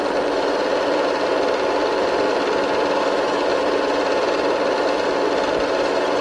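Film projector running: a steady mechanical whirr and clatter from the projector's motor and film-advance mechanism, unchanging throughout.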